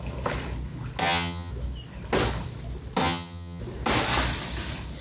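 Four chopping strikes about a second apart, a blade hacking through thorny brush; the last strike is followed by a longer rustle.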